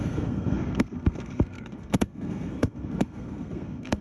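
Fireworks display: aerial shells bursting in a string of sharp bangs, roughly eight in four seconds, two of them almost together near the middle, over a steady low rumble.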